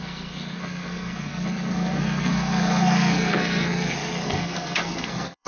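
A vehicle engine running with a steady low hum, swelling louder through the middle seconds and easing off. It breaks off abruptly just before the end.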